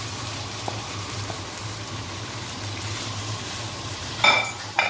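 Carrot sticks and cauliflower florets sizzling as they stir-fry in butter in a hot wok, over a steady low hum. Near the end, two or three sharp clatters as the spatula strikes the wok.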